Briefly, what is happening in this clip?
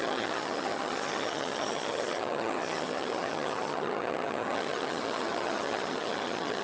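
Kingtex direct-drive 4-needle, 6-thread flat-seamer industrial sewing machine running steadily at speed, a dense even mechanical rattle of rapid stitching.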